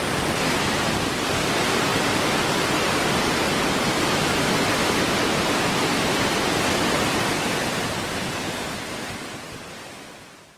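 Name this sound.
waterfall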